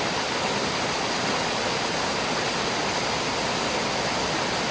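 Steadily rushing water, an even, unbroken hiss with no separate splashes or drips standing out.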